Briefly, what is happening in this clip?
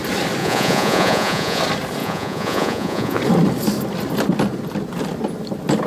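Off-road 4x4 driving over rough ground.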